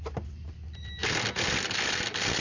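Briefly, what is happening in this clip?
Ryobi cordless power tool running hard on a motor-mount bolt through a long socket extension, tightening it down.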